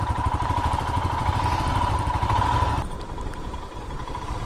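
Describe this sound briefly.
Royal Enfield Classic 350's single-cylinder engine running steadily while the motorcycle rides along.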